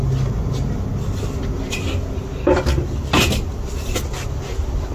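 A few light clicks and knocks of small hard objects being handled, with two sharper clacks a little over half a second apart near the middle.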